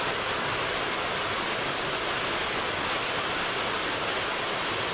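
A steady, even hiss with no individual sounds standing out.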